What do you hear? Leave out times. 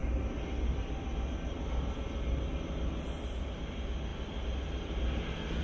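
Diesel locomotive idling at the head of a container train, with a continuous low rumble.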